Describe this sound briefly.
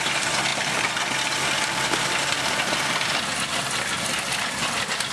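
A tractor-driven Valentini FR implement working the ground, heard as a steady mechanical din of engine and rotor.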